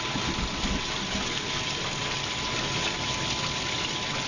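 Water streaming from a hose into a 100-gallon live bait tank, driven by a 3/4 horsepower water pump running steadily. The rush of water is even and unbroken, with a thin steady hum above it.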